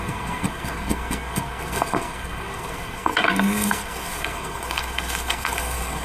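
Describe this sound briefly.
Cardboard phone box being handled: a few light taps and clicks.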